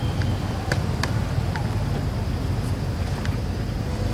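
Steady low outdoor rumble, with a few short sharp clicks about a second in and again near three and a half seconds in.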